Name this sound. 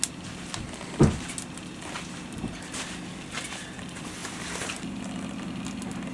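hum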